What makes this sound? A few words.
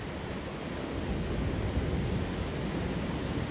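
ocean waves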